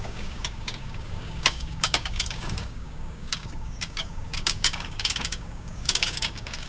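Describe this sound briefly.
Irregular clicks, knocks and rustling as someone climbs an aluminium ladder and handles a rooftop tent's fabric and folding base, over a steady low rumble.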